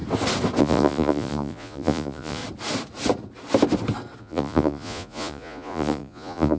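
Wooden bed board being shoved and worked into place, with repeated irregular knocks and scraping as it rubs against the van's interior.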